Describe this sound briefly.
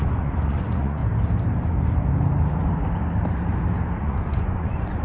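A horse's hooves falling softly on arena sand at a walk, over a steady outdoor hiss.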